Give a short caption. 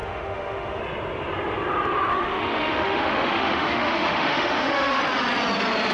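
Formation of fighter jets flying past overhead.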